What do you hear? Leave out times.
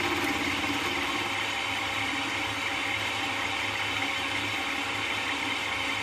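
Milling machine running steadily.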